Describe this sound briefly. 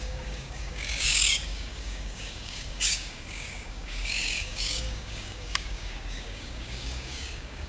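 Birds calling outdoors.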